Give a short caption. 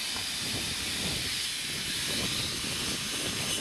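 Angle grinder with a cutting disc slicing through a hollow ceramic brick: a steady high whine over gritty grinding as each brick is trimmed to size.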